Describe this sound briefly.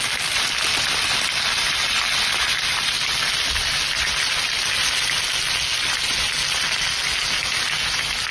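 Cubed potatoes frying in oil in a wok: a steady sizzle with scattered small crackles.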